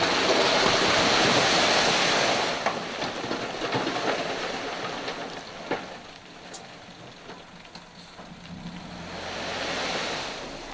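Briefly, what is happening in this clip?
Heavy earthmoving machinery working stone.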